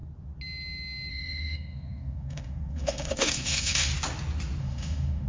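A fire alarm annunciator's sounder gives one steady high beep a little over a second long, then after a click a ring of keys jingles for about two seconds as the key is taken out of the annunciator's keyswitch.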